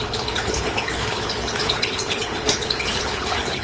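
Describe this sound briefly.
Tostones (green plantain slices) frying in hot oil: a steady sizzle dotted with small crackles and pops.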